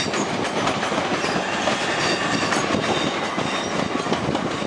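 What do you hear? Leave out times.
Electric multiple-unit passenger train running past through the station throat.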